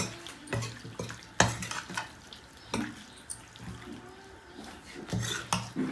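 Metal spatula stirring and scraping cooked mutton blood fry in a steel karahi, knocking against the pan's sides in a few sharp, irregular clanks.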